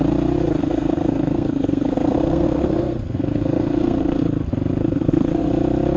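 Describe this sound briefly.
Honda dirt bike engine running under changing throttle as it is ridden over rough dirt, its pitch rising and falling, with several brief drops as the throttle is let off.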